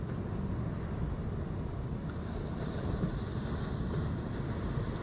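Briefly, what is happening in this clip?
Wind buffeting the microphone over the steady wash of ocean surf breaking against rocks.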